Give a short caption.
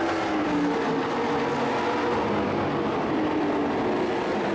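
Several race truck engines running hard on a dirt oval, their pitch rising and falling as they accelerate down the straights and lift for the turns.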